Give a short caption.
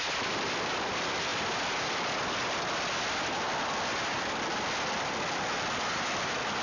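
Long string of firecrackers going off without a break: a dense, very loud crackle.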